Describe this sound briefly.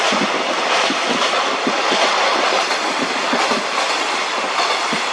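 Fireworks barrage.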